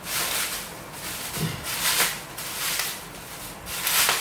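Plastic bubble wrap rustling in several swells as it is pulled and torn off a fishing rod, with a dull thump about one and a half seconds in.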